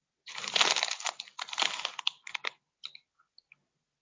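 Rapid rustling and clicking noise picked up over a video-call microphone, in dense clusters for about two seconds, then a few scattered faint clicks.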